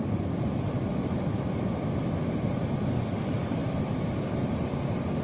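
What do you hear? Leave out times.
Steady noise of breaking sea surf.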